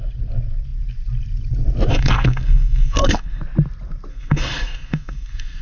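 Water sloshing and gurgling around a waterproof camera held at the surface, with a steady low rumble and several sharp knocks and splashes scattered through.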